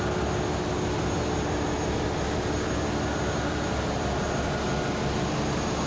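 Steady engine-room drone of running marine diesel machinery: an even rushing noise with a few faint steady tones over it.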